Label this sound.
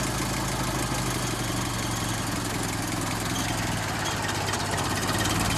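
car engine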